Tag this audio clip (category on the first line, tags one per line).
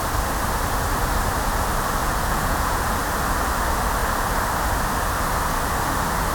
Soundscapes > Nature
natural-soundscape
nature
phenological-recording
raspberry-pi
soundscape